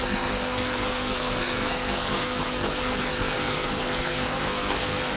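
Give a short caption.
Steady, unchanging hiss with a faint low hum, no speech.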